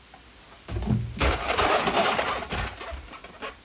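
Rubbing and rustling of a latex balloon handled close to the microphone, starting about a second in and lasting about two and a half seconds.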